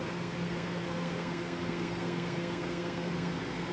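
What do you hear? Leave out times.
Steady electrical hum of an R211 subway train standing at the platform, its onboard equipment running, over a broad station noise.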